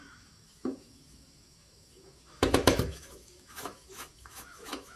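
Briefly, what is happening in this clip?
A handheld gas torch flame hisses steadily as it heats a small steel part.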